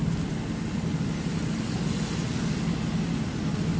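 Truck engine running steadily while driving, heard from inside the cab as a constant low drone and hum.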